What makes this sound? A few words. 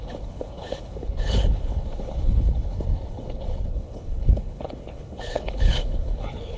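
microphone rumble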